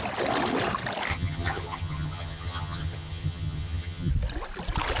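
Water sloshing and splashing around a kayak, with wind buffeting the microphone and a few light knocks.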